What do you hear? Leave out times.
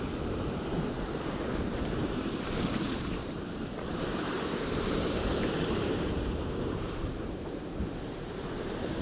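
Wind buffeting the microphone over sea surf washing against the rocks, rising and falling in gusts.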